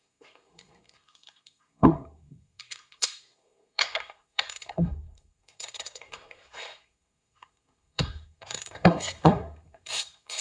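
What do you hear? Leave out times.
Hand tools and chainsaw parts handled on a workbench: scattered knocks and clunks.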